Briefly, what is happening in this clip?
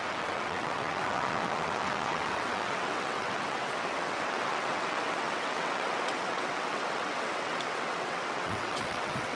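A steady rushing hiss.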